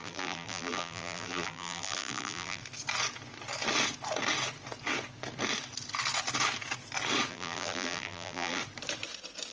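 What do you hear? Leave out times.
Soft, powdery freezer-frost chunks being bitten and crunched in the mouth: a rapid run of crisp, grainy crunches.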